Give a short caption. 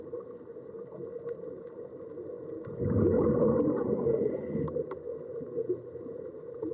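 Underwater sound of a scuba diver's regulator breathing.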